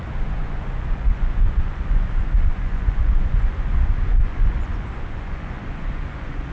Bald Eagle Regional Park, County Rd, White Bear Township, MN, USA - Bald Eagle Regional Park
Ambient sounds of the parking lot of the Bald Eagle Regional park. Road noise from nearby Highway 61, some birds, and vehicles coming into the parking lot can be heard.
Recorded using a Zoom H5